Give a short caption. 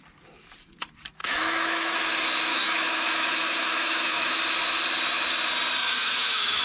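Ryobi cordless drill spinning a wire cup brush against a rusty flywheel, scrubbing off rust.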